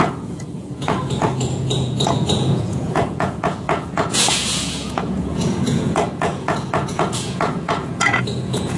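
Heavy butcher's cleaver chopping goat meat on a wooden log block: sharp chops with a slight metallic ring, a few spaced strokes at first, then quick runs of about three or four a second. A brief scraping noise just past the middle.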